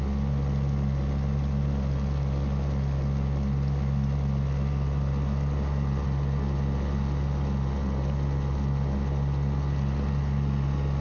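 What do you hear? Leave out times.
Sharmax 4 hp petrol outboard motor running steadily under way, pushing an inflatable boat, its engine note holding an even pitch.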